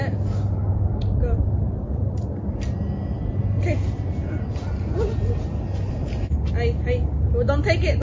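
Steady low outdoor rumble, with faint voices now and then and a single sharp click about three seconds in.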